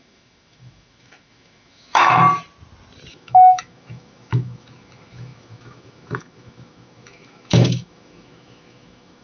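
Hands handling a bar of soap: scattered light taps and rustles, with a louder sharp handling noise about two seconds in and another near the end, and a brief squeak around three and a half seconds in.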